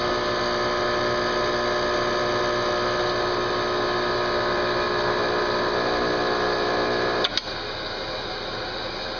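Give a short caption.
Rancilio Silvia espresso machine's vibratory pump buzzing steadily as it pulls a shot of espresso.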